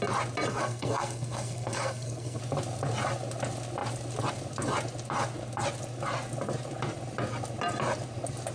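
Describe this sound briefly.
Wooden spatula stirring garlic sautéing in oil in a pan: a light sizzle with frequent, irregular knocks and scrapes of the spatula against the pan.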